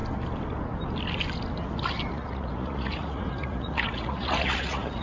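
Oars of an inflatable rowboat dipping and splashing as it is rowed, with a few separate splashes over a steady low rumble.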